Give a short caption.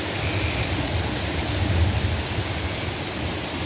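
Steady rush of water from a flooded creek.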